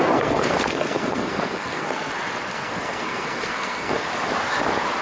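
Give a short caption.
Wind buffeting the microphone of a bicycle-mounted camera while riding along a road.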